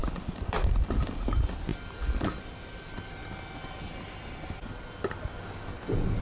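A few scattered light knocks and footsteps on a tiled floor as someone moves around and handles a 3D printer's frame. The loudest knock comes about half a second in, and there are a couple more near the end.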